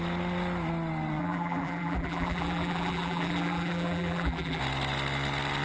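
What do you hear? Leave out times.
Pit bike engine, heard from a camera mounted on the bike, revving up and dropping back again and again as it is ridden hard around a circuit.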